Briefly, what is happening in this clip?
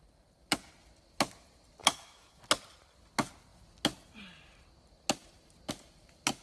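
Hatchet chopping into a thin tree branch.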